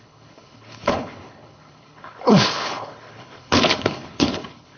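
Barbell loaded with bumper plates knocking against the boxes it rests on during a snatch from blocks: a knock about a second in, a loud sharp one midway, then two more thuds near the end.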